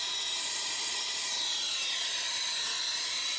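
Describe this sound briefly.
Brazing torch flame hissing steadily as a copper refrigerant line is brazed onto a heat pump compressor, with a steady high whine beneath the hiss. The hiss shifts in tone a few times.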